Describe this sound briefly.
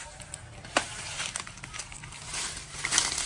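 Footsteps crunching through dry leaves and undergrowth, with sharp crackles and snaps over a steady low rumble.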